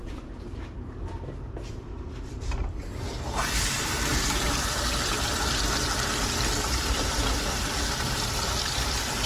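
Water tap running steadily as a fish is rinsed under it, turned on about three and a half seconds in and shut off abruptly near the end. Before that, a few faint handling clicks.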